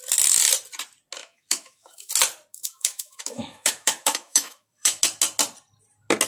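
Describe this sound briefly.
Rapid runs of sharp metal clicks and taps as a piston, its rings held in a ring compressor, is worked down into the cylinder liner of a Hyundai Grand i10 petrol engine.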